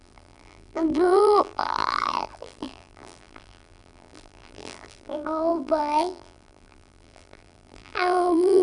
Sound effects > Human sounds and actions
Child 1 Year Liam Happy Front Humdrum
Recording of my son at 1 year old, nice chuckles
Year, Child, Happy, 1